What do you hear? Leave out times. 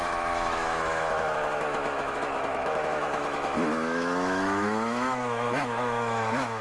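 Yamaha YZ125 two-stroke single-cylinder dirt bike engine, heard from the rider's seat while riding.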